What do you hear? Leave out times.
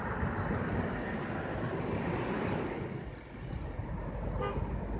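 Diesel engines of Scania tractor units rumbling as they drive slowly past in a line, with a brief horn toot.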